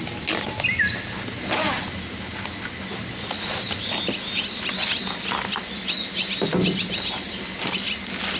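Rubber boots scuffing and stepping on concrete as they are pulled on and walked in, a few short knocks. Through the middle, a rapid series of high chirping calls sounds in the background.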